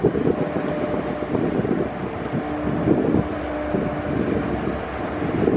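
Engines of an offshore crew transfer catamaran running as it moves past, a steady hum with several held tones, mixed with water rushing in its wake. Gusts of wind buffet the microphone.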